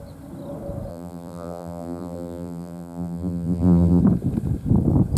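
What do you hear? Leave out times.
Wind gusting over the microphone.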